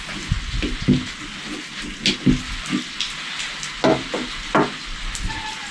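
Light clicks, scrapes and rustling from hands and a screwdriver working carbon brushes into the brush holders of a DWT angle grinder. Three sharper clicks come in the last four seconds.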